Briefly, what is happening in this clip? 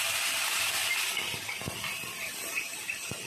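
Ground onion and garlic masala paste sizzling in hot oil in a metal kadai.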